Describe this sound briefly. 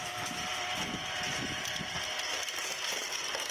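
Battery-powered Tomica toy playsets running together: small motors and plastic gear lifts whirring and ratcheting steadily, with die-cast minicars clicking and clattering along and down the plastic tracks.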